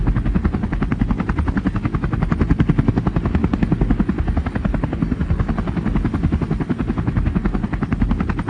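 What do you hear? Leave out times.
Helicopter in flight: a steady, rapid chop of the rotor blades with engine noise, unchanging in level.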